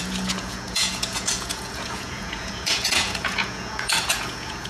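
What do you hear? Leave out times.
Kitchen knife clicking and scraping against a raw turkey wing's bone and a plastic cutting board while deboning: a dozen or so sharp, irregular clicks.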